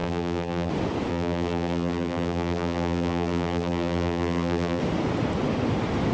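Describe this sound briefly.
Irrigation canal water churning white as it pours into a concrete-walled pool.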